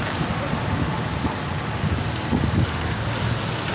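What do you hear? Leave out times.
Street traffic: a motor vehicle engine running steadily close by.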